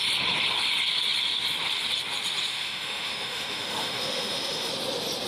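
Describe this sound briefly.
Eurofighter Typhoon's twin EJ200 turbofan engines whining steadily at taxi power.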